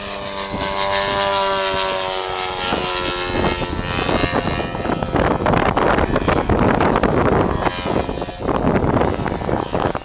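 Engine and propeller of a radio-controlled scale Christen Eagle biplane in flight, a steady droning note at first, then a louder, rougher, noisier sound through the second half.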